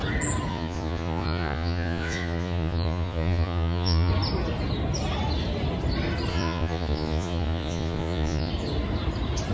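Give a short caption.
Steady outdoor background noise with a low rumble, faint bird chirps and a distant murmur of voices.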